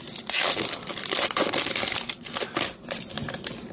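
Foil wrapper of a trading card pack being torn open and crinkled by hand, a run of irregular crackles that dies down after about three seconds.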